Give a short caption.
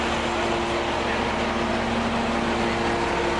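Fire apparatus diesel engine running at a steady speed, giving an even hum. Voices murmur in the background.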